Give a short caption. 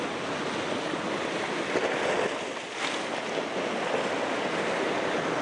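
Sea surf breaking and washing over shoreline rocks: a steady rush of water.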